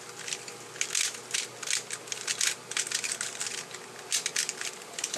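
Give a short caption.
Dayan GuHong 3x3 speedcube being turned fast by hand in irregular bursts, its plastic layers clicking and clacking.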